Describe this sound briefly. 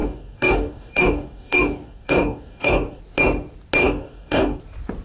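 Blacksmith's hand hammer striking a red-hot iron horseshoe end on the horn of an anvil, forging it into shape.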